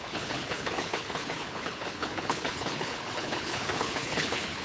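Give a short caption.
CN diesel freight locomotive sounding its horn for a level crossing.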